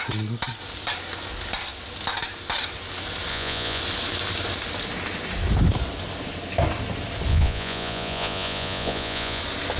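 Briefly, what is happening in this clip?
Sliced onions sizzling in oil in a frying pan, with a slotted spoon clicking and scraping against the pan as they are stirred.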